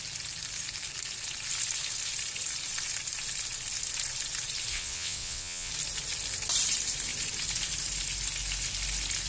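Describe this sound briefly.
Fish pan-frying in hot oil in a nonstick frying pan: a steady high sizzle.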